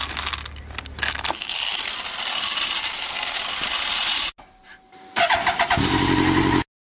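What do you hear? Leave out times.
Small hard-shelled candies rattling and clicking as they are poured, in dense clatter.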